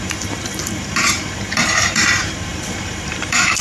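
Pencil strokes on drawing paper: a few short strokes in the second half, the loudest near the end.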